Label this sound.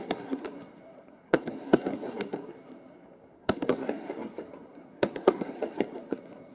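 firework cake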